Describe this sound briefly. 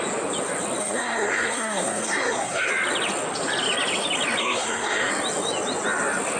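A chorus of many wild birds calling at once: dense, overlapping short chirps and calls with no pause, over a steady background hiss.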